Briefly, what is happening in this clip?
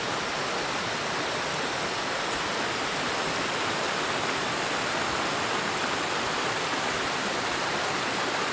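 Creek water rushing over rocks.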